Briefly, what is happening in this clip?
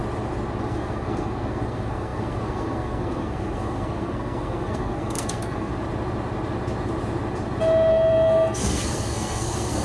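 JR Shikoku 1000 series diesel railcar's engine idling.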